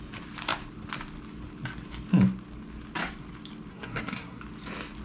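MRE retort pouches and paper packaging crinkling and crackling as they are handled on a metal tray, in scattered short clicks, with one louder bump about two seconds in.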